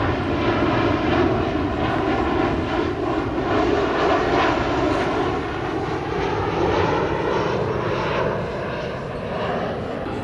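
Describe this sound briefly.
Airliner engine noise as a plane passes the runway, a steady rushing sound whose tone slowly sweeps up and down as it goes by.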